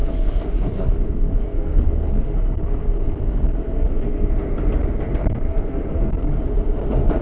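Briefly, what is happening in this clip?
R179 subway car running at speed through the tunnel, heard from inside the car: a loud, steady rumble of wheels on rail with a faint steady hum, broken by a few brief high-pitched screeches.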